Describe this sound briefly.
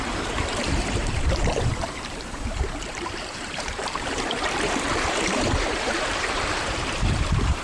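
Seawater washing and splashing among shoreline rocks.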